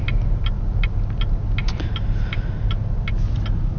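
A car's turn-signal indicator clicking evenly, about three clicks a second, inside the cabin over the steady low hum of the Cadillac ATS-V's twin-turbo V6 idling at a standstill.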